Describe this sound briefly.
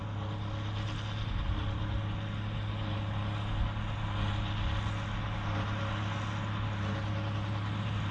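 Ford TW30 tractor's turbocharged six-cylinder diesel engine running steadily under load while driving a New Holland 4860S large square baler, the engine drone growing gradually louder as the tractor comes closer.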